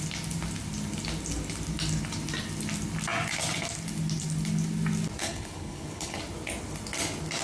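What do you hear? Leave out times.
Fish frying in a pan of oil with a light sizzle, broken by scattered clinks and knocks of a utensil against the pan.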